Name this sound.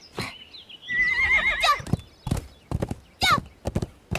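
horse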